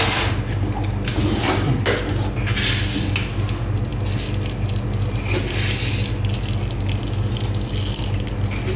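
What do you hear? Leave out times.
Wooden spatula stirring and scraping thick masala paste in a frying pan.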